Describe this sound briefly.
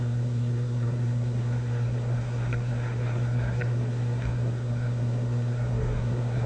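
HO scale model train running on its track: a steady low hum and rumble at one even pitch.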